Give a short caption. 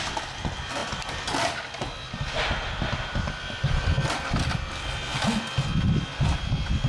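Job-site clatter of old siding being handled and torn off: scattered sharp knocks and cracks at irregular intervals over a shifting low rumble.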